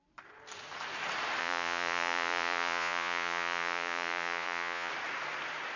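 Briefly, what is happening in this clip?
Audience applauding.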